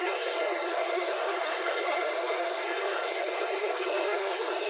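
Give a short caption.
A steady machine whine over an even hiss that holds unchanged throughout, with the bass cut away.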